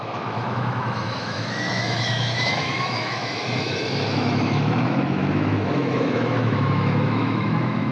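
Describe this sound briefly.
Motor vehicle engine pulling away from a stop and running along a street.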